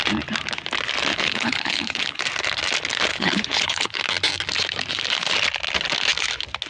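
Plastic wrapper of a watermelon ice pop crinkling and crackling as it is torn open and peeled off the bar.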